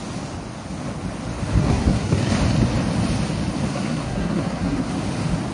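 Sea waves washing in and breaking against coastal rocks, with wind buffeting the microphone; the surf grows louder about two seconds in.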